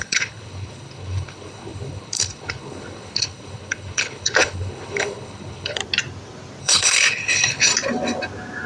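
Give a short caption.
Plastic toy engine parts and small metal screws being handled: irregular clicks, taps and light rattles as the body shell and chassis are fitted together by hand.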